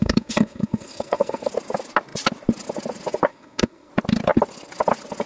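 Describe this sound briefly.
Wooden rolling pin rolling out thin baklava dough on a floured wooden table, with irregular knocks and taps as the pin and the dough are handled and set down, and short stretches of rolling rumble.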